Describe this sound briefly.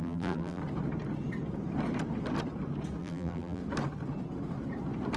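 Miniature steam railway train running along the track, heard from the passenger car: a steady rumble of the wheels, with irregular clicks as they pass over the rail joints.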